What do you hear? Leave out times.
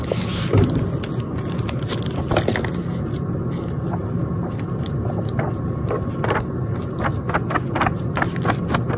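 Pages of a hardback book being handled and turned: paper rustling and crackling with scattered small clicks, in bursts.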